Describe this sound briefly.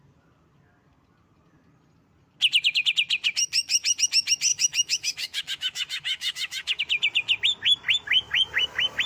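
Cucak ijo (green leafbird) singing in four loud bursts of fast, rapid-fire phrases.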